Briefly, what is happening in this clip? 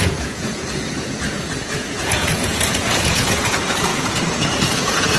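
Plarail Advance battery-powered toy trains running on plastic track: a steady whir from their small electric motors.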